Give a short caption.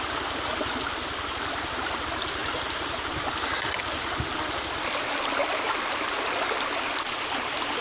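Shallow rocky stream running faint and steady, with a handful of small scattered clicks and taps.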